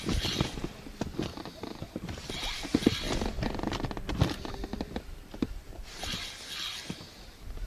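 Spinning reel cranked in short whirring bursts of about a second, roughly every three seconds: the turns and pauses of a stepped jig retrieve. Scattered light knocks come in between.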